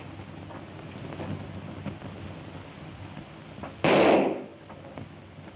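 A single gunshot about four seconds in, a sharp loud crack that dies away within half a second, over the steady low hum and hiss of an old film soundtrack.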